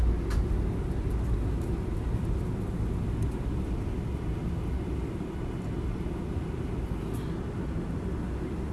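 Low, steady rumble inside the cabin of a Boeing 737-800 moving along the ground, from its CFM56 engines and rolling gear, easing off slightly in loudness; a couple of faint ticks.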